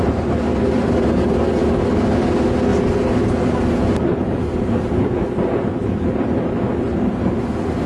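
A boat's engine running steadily underway, a constant low drone, with wind buffeting the microphone.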